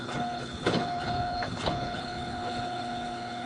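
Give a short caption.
Coal Iron Works 25-ton hydraulic forging press running, its pump holding a steady hum with a high whine, while it squeezes a hot steel billet square. The sound changes abruptly a few times.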